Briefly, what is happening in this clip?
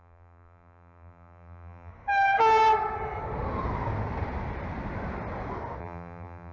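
LEO Express Stadler FLIRT electric train approaching and passing at speed.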